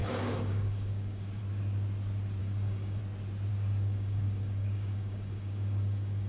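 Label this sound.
microwave oven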